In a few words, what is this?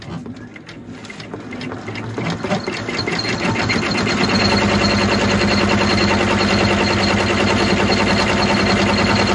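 embroidery machine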